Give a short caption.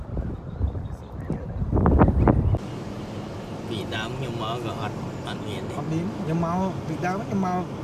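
Heavy, gusty wind buffeting a phone microphone while moving fast along a road.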